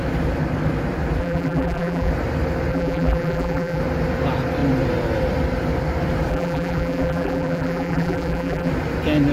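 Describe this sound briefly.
Car driving along a motorway, heard from inside the cabin: steady tyre and road noise with a low engine hum.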